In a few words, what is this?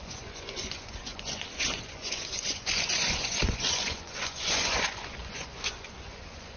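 rustling leaves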